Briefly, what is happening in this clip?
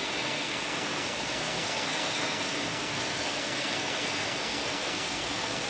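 FJ-P1092-3500LX paper tissue maxi-roll and toilet-roll rewinder line with its log saw running: a loud, steady mechanical din with a constant hum through it.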